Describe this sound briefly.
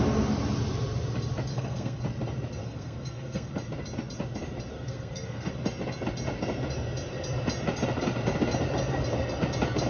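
A passenger train running on the rails over a steady low engine rumble.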